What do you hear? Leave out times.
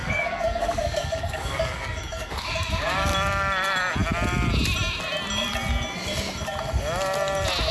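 A large flock of sheep bleating, many calls overlapping one another without a break, some high and some low.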